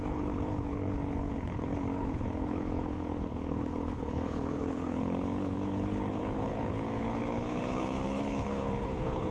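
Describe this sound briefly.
Dirt bike engine running while riding a trail, its pitch rising and falling with the throttle.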